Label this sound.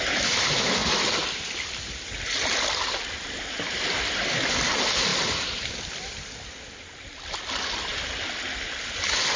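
waves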